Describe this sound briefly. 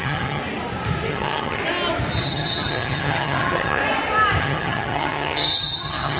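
Volleyball thumping as it is struck and bounces on a hardwood gym floor, echoing in the hall.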